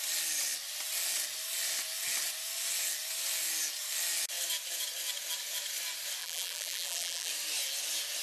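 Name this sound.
angle grinder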